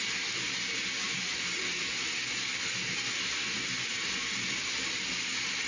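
Bathroom sink tap running in a steady hiss of water.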